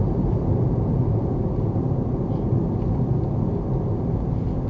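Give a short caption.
A car driving on the road, heard from inside the cabin: a steady low rumble of tyres and engine.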